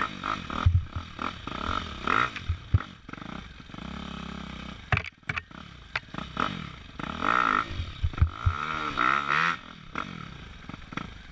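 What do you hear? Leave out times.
Dirt bike engine revving up and down in repeated bursts, mixed with sharp clattering knocks and scraping, as the bike struggles in loose dirt.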